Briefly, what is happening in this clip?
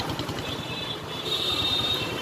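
Busy market-street traffic: a motorcycle engine runs close by as a fast, steady low putter.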